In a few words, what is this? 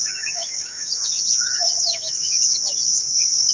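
rooster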